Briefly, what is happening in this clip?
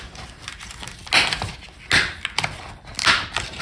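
Front bezel of a Lenovo Legion 7 laptop screen being pried off the display with a thin pry tool: irregular sharp clicks and snaps.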